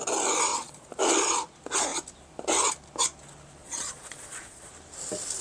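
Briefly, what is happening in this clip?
Soft rubbing and brushing from a hand wiping scraps off a wooden cutting board.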